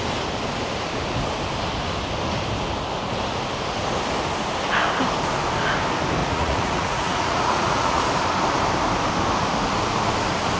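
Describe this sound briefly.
Steady rushing of a large waterfall close by, mixed with wind on the microphone.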